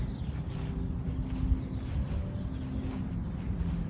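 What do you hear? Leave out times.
Outdoor background sound: a steady low hum with a low rumble under it, and faint bird chirps now and then.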